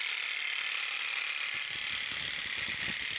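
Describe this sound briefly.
RTC Hammerhead Super Scraper running with a steady high whine, its blade chattering and scraping against a concrete floor.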